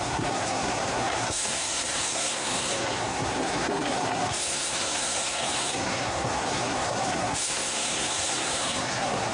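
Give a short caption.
Packline PDP-4 rotary pouch filling and sealing machine running: continuous mechanical clatter and air hiss that shifts in a regular cycle.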